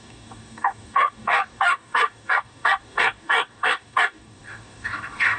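Turkey yelping: a run of eleven evenly spaced yelps, about three a second, followed near the end by softer, irregular calls.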